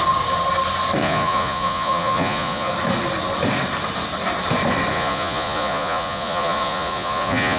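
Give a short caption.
ČSD class 516.0 steam locomotive hissing steam while it turns on a turntable, with a steady high tone under the hiss.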